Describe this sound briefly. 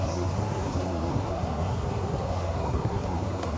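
Steady low outdoor background noise with a few faint, short bird chirps scattered through it.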